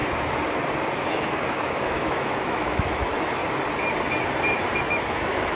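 Steady rushing background noise. About three and a half seconds in comes a quick run of five short, high beeps, roughly three a second.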